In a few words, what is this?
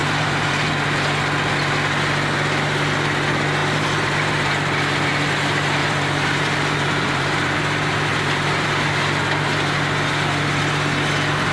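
tractor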